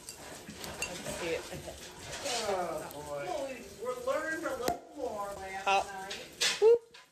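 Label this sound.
pouring drink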